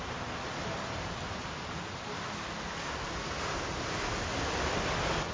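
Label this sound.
ocean waves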